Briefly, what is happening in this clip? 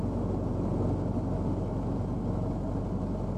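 1978 Cessna 172's four-cylinder Lycoming piston engine and propeller running at low power while taxiing, heard from inside the cabin as a steady drone.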